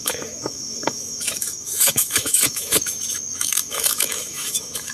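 Bamboo shoots and stems being snapped and handled while harvesting wild bamboo shoots: scattered sharp snaps and rustles, with a cluster of louder cracks about two to three seconds in.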